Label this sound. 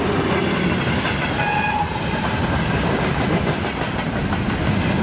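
freight train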